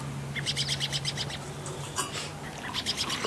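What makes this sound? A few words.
bird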